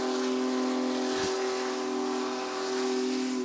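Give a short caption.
Chime steam whistle of the Union Pacific 4014 Big Boy locomotive blowing long blasts, a chord of several tones over steam hiss.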